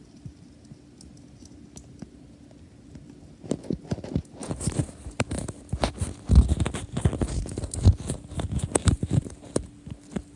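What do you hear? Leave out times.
Hamster nibbling a snack and shuffling in paper bedding.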